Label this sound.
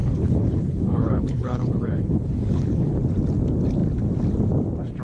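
wind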